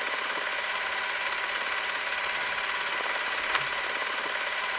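A steady hiss with a faint buzzing tone in it, even in level throughout, with a single click about three and a half seconds in; it cuts off abruptly just before the end.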